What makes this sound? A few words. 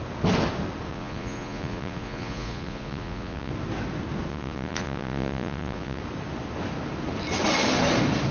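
air brake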